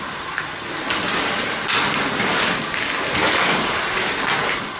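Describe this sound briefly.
Footsteps crunching and scuffing over grit and scattered papers on a debris-strewn concrete floor.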